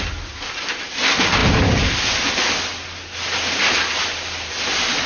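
Thin plastic sheeting rustling and crinkling as it is pulled down and handled, in several swells of a second or so each.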